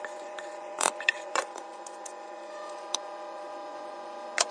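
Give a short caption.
A wooden spoon scraping cake batter from a metal mixing bowl into a baking tray, with a handful of sharp knocks of spoon against bowl and tin, over a steady hum.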